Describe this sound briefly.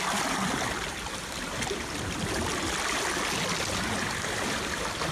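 Sea water washing and swirling against the rocks of a gully, a steady rushing wash.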